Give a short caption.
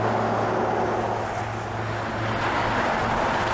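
Volvo prime movers hauling race car transporter trailers drive past, their diesel engines and tyres running steadily.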